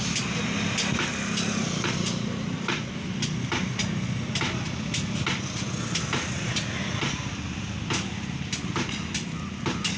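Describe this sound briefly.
Steel tyre levers and a hammer knocking and prying on a truck wheel's steel rim and split lock ring while the tyre is taken off for a puncture repair. It makes a run of sharp, irregular metal-on-metal clanks, a few ringing briefly, over a steady low rumble.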